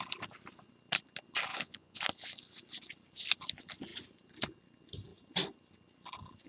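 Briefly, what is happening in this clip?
Trading cards being handled and shuffled in gloved hands: faint, scattered rustles, small clicks and crinkles.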